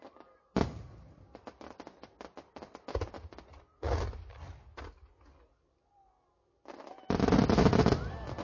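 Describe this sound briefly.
Aerial fireworks exploding.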